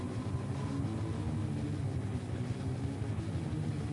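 Grinding-noise brutal death metal from a 1999 demo tape: a loud, dense wall of distorted guitars, bass and drums, with a high tone sliding up and levelling off near the start.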